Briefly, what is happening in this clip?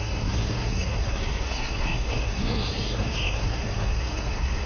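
Birds chirping over a steady low hum.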